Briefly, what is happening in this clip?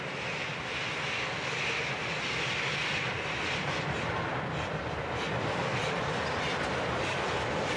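A steam-hauled passenger train comes up and passes close by, its wheels clattering in a steady rhythm over the rail joints.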